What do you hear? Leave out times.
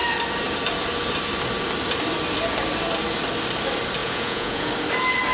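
Steady hiss and hum of tyre-retreading workshop machinery.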